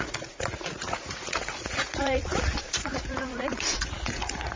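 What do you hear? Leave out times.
Hikers' footsteps and trekking-pole taps on gravel and wooden stairs: irregular clicks and knocks.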